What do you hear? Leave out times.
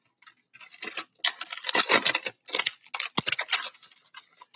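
Plastic shrink-wrap on a cardboard box of trading cards being slit with a knife and pulled off: irregular bursts of crinkling and scratching.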